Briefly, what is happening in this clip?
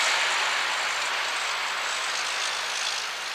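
Boeing 777's jet engines running at taxi power as the airliner rolls past at close range.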